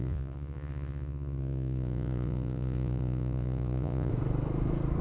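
Bajaj Dominar 400's single-cylinder engine running as the motorcycle pulls away and rides off on a loose gravel track, with a steady pulsing exhaust beat.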